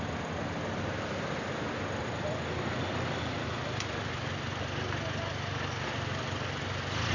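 4x4 SUV engines running at low speed on a dirt track: a steady low engine hum, growing louder near the end as a second SUV comes close. A single sharp click about three and a half seconds in.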